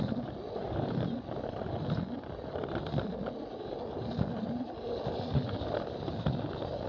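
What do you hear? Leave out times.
Plarail battery-powered toy train carrying a camera, running along plastic track: a steady whirring rattle of motor and wheels on the plastic rails.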